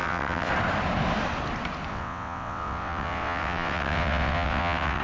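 Cars passing on a paved road: steady tyre-and-engine noise that starts abruptly, with a deeper rumble swelling about four seconds in as another vehicle goes by.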